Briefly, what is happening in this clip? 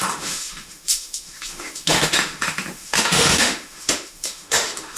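Irregular crunching and scraping of boots and climbing gear on snow and rock during a rappel, with sharp clicks and knocks and a few longer scrapes.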